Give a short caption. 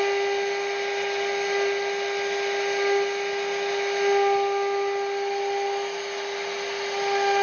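CNC router's HSD spindle running at high speed with a steady high whine while its router bit cuts a relief pattern into a wooden panel, the cutting hiss swelling and easing as the bit moves through the wood.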